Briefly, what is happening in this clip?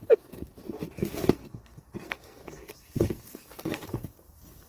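Soil, straw and potatoes tipped out of a fabric grow bag into a plastic tub: rustling of the bag and dry straw, with scattered dull thuds as clumps and potatoes drop in.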